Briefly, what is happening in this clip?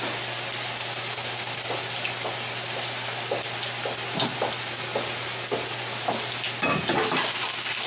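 Thin pancake batter sizzling and crackling in hot oil in a frying pan on high heat.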